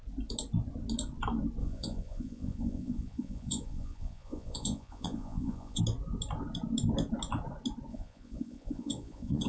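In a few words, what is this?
computer mouse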